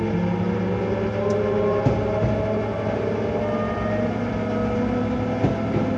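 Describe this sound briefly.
Seibu 2000-series electric train (set 2085F) accelerating, heard from inside the car.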